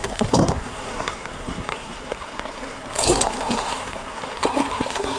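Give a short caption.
Heavy rain hissing steadily on the lake around a plastic fishing kayak, with several knocks against the hull.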